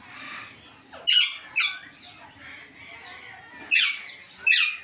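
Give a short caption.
Alexandrine parakeets calling.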